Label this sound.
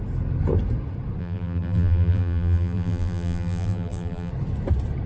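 car interior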